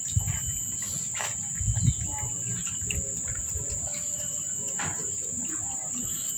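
Insects trilling in a steady, high-pitched drone, with a few soft low thumps about half a second and one and a half seconds in.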